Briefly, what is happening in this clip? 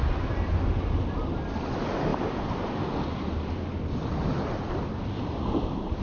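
Small waves breaking and washing up a sandy shore.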